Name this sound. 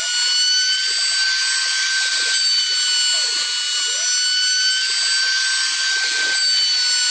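CNC router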